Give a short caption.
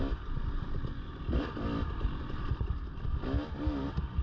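Off-road dirt bike engine revving up and down over and over while riding a race trail, with frequent knocks and clatter from the rough ground.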